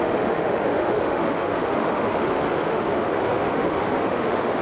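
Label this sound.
river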